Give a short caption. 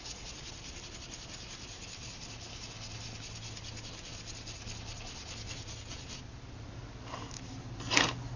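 A round ink blending brush scrubbing in small circles over a plastic stencil and cardstock: a soft, steady scratchy brushing that stops and starts.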